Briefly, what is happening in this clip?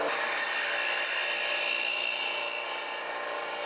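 Power grinder running steadily with the rasp of abrasive grinding a steel saw-blade blank.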